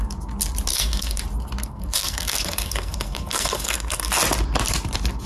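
A Panini Prizm basketball card pack's wrapper being torn open and crinkled by hand: a run of irregular short crackles, loudest about two and a half and four and a half seconds in.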